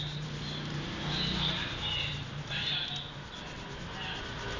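Fingers rubbing and kneading wet hair and scalp during a hair-wash massage, a wet rubbing that comes in strokes about every second and a half.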